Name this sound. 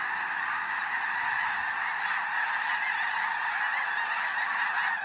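geese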